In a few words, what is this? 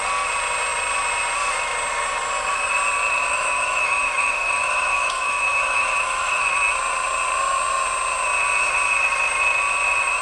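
model excavator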